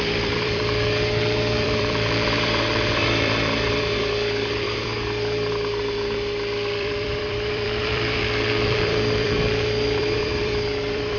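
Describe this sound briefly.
Tarot 450 electric RC helicopter hovering: the steady whine of its motor and rotor, its pitch shifting slightly now and then as the throttle is worked.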